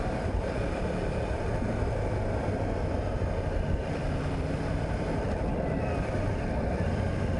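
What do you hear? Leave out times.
Sport-bike engine heard from the rider's seat: it slows with falling pitch.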